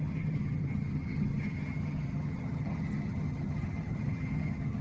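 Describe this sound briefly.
Steady running noise inside the passenger cabin of an N700-series Tokaido Shinkansen at speed: a deep, even rumble of wheels and air, with a thin steady high whine above it.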